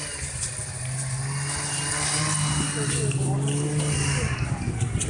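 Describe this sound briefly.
A steady low drone that steps up and down in pitch, under a constant windy hiss, with a few sharp clicks and faint voices.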